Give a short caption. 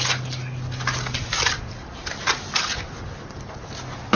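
Irregular short scrapes and clinks of hand tools working wet cement mortar, at the wall and in a steel wheelbarrow.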